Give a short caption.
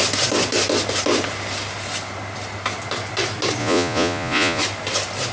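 Three-band badger shaving brush working soap lather over the face.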